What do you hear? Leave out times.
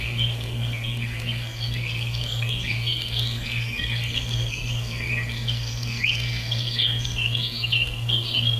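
Songbirds singing.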